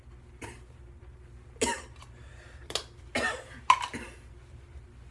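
A man coughing and gagging in about six short, harsh bursts, the loudest about one and a half and three and a half seconds in. It is a reaction to the taste of Skoal Citrus dip tobacco, which makes him want to throw up.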